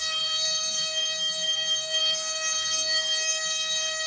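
DATRON high-speed milling spindle running at 38,000 RPM with a chip-breaking roughing end mill cutting full depth through a metal block in a dynamic, small-step-over cut. It gives a steady high-pitched whine with a row of overtones above it.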